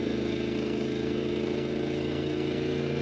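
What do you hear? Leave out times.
2015 Yamaha R1M crossplane inline-four engine breathing through an Akrapovic exhaust, running at fairly steady revs with small rises and falls.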